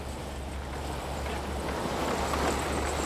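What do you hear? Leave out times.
Heavy vinyl flatbed tarp being pulled off a load and sliding down onto gravel: a continuous rustling, swishing noise that swells and eases as it moves, over a steady low rumble.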